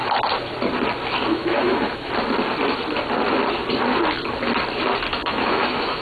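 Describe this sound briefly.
People chewing mouthfuls of cream-filled Oreo cookies: irregular soft crunching, mouth smacks and small clicks, with a few louder clicks scattered through.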